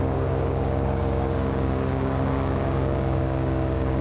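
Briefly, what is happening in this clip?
Paramotor engine and propeller running steadily in flight, heard close up from the pilot's seat over a rushing hiss.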